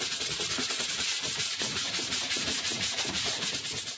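A sanding block rubbed back and forth over the kayak's plastic hull in quick, even strokes, roughening the plastic so the glue for the transducer pad will stick.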